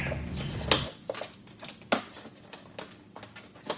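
A few faint, short clicks and handling sounds from plastic push pins being worked out of golf-cart body trim, with near silence between them.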